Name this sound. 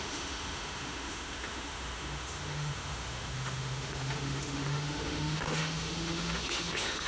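boxing gloves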